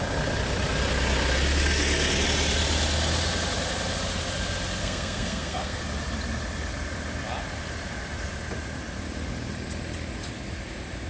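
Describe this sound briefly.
Motor vehicles passing on a road: a steady low traffic rumble.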